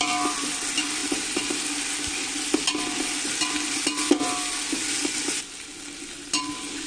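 Sliced onions and ginger-garlic paste sizzling in mustard oil in a pan while a spatula stirs them, scraping and knocking against the pan now and then. The paste is being fried until the oil separates. The sizzling drops for about a second near the end.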